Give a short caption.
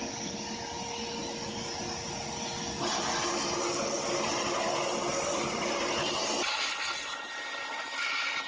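Vacuum cleaner running with a steady hum, sucking up dust from a freshly cut hole in fiberglass.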